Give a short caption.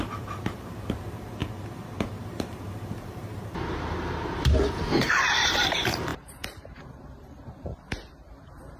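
Cat paws swatting.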